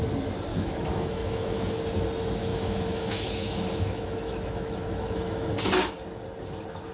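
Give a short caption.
Metro-North M7 electric railcar heard from inside its restroom.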